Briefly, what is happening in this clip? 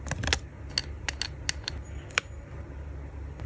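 Close-miked handling of plastic sticker sheets and clear film: many sharp clicks and taps of tweezers and plastic.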